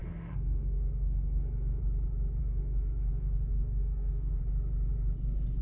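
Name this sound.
rumble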